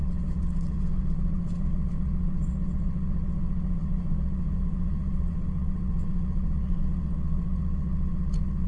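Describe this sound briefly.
Box truck's engine idling steadily while it warms up, heard from inside the cab as an even low hum.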